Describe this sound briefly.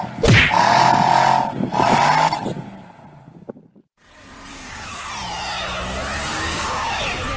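BMW X5 xDrive SUVs stuck in snow, engines revving as their wheels spin without getting out.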